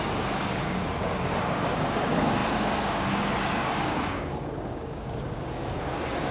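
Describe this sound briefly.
Jeep 4x4s driving off-road through snow.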